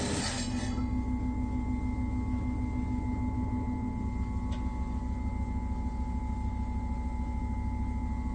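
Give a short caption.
10-inch Highland Park lapidary slab saw's diamond blade cutting through a thunderegg: a loud, steady grinding hiss.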